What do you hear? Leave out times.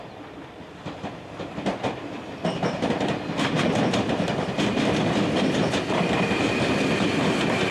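Tobu 500 series Revaty electric express train approaching and passing close by. After a quiet start.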